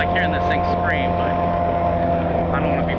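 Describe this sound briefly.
Benelli TRK 502 parallel-twin engine and exhaust running at a steady cruising speed, heard over wind rushing past the microphone. The engine note holds almost level throughout.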